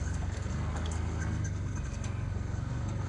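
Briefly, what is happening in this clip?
Side-by-side UTV's engine running steadily as it drives along a rough trail, with frequent short knocks and rattles from the machine jolting over the ground.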